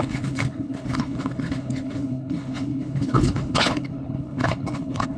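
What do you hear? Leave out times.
Hands handling small cardboard boxes and paper packets on a table: scattered clicks, taps and crinkles of card and packaging, over a steady low hum.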